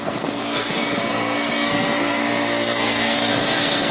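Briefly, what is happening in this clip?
A 40 hp Yamaha outboard motor runs steadily at cruising speed, driving the boat. Wind and water rush past, swelling now and then.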